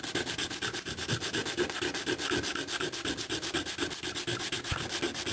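Magnesium pencil sharpener being rubbed on sandpaper, a steady rasping scrape in quick, even back-and-forth strokes that grinds the metal into fine powder.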